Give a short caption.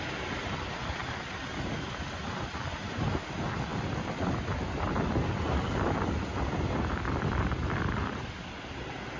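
A steady low hum in a semi-truck cab.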